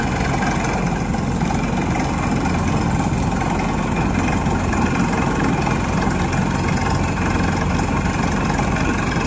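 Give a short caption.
Crawler-mounted water-well drilling rig running steadily as it bores a deep well: its engine and hydraulics run while air blows dust and cuttings out of the borehole.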